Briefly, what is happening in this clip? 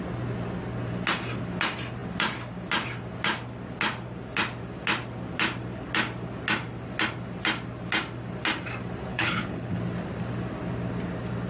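Large knife chopping melon on the steel cold plate of a rolled-ice-cream machine.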